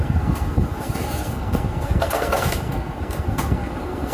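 Scrapes and knocks as a small electric motor and its metal terminal-box cover are handled and shifted on a concrete floor, over a steady low rumble. There are half a dozen short handling noises, the longest a scrape near the middle.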